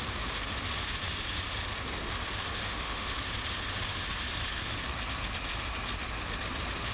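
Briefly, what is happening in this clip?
Freefall wind rushing over the camera microphone: a loud, steady roar with a deep rumble underneath.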